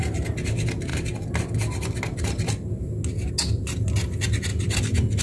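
Old gasket being scraped off a Honda Bravo motorcycle engine's crankcase face, heard as a quick, irregular run of short scratches with one sharper click partway through.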